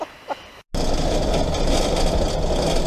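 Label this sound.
motorhome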